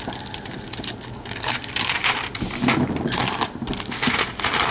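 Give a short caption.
Clear plastic cover film on a diamond painting canvas being pulled back off the glue and smoothed down by hand, crinkling and rustling in short, irregular strokes.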